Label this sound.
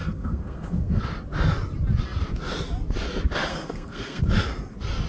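breathing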